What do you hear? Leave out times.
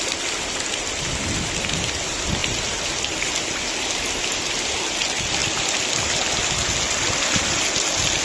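Heavy downpour.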